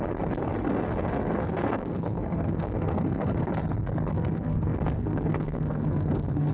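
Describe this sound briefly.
Motorboat engine running steadily under way while towing a tube, mixed with the rush of the wake and wind noise.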